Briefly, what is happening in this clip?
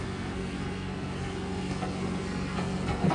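Tracked hydraulic excavator's diesel engine running steadily as the bucket digs through demolition rubble, with scattered knocks and clatter of broken bricks and concrete.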